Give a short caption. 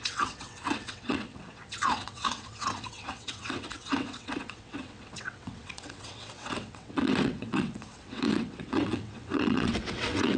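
Crushed ice being bitten and chewed.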